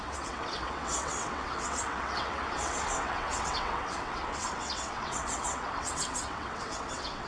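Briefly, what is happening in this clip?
Japanese tit fledglings calling.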